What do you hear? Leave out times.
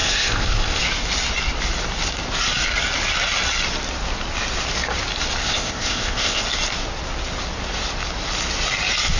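Tent fabric rustling and scraping in irregular handfuls as the tent is rolled up and stuffed into its stuff sack.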